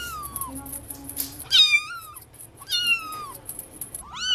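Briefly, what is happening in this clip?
Young kittens meowing over and over.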